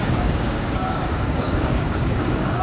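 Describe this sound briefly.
Busy roadway traffic noise, a steady low rumble of passing vehicles, with voices in the background.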